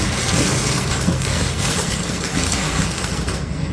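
Steady low hum, like a running kitchen appliance or fan, with a few faint knocks and a short click at the end.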